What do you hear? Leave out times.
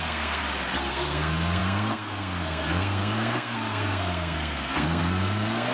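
Off-road 4x4's engine revving again and again.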